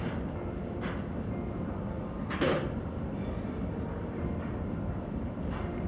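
Steady low rumble of a ferry under way, heard inside its restaurant, with one short, sharp clatter about two and a half seconds in.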